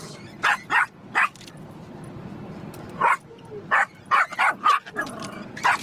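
Small dog barking sharply at the moving windshield wipers: a quick run of three barks, a pause of about two seconds, then about six more in close succession. A steady low hum of the car's road noise runs beneath.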